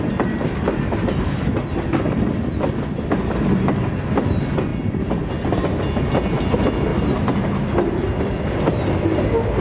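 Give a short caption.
Covered hopper cars of a ballast train rolling past with their wheels clattering over the rails.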